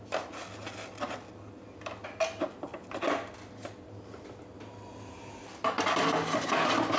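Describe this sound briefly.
Hard plastic and metal parts of a power wheelchair's backrest and armrests being handled: scattered knocks, clicks and short rattles.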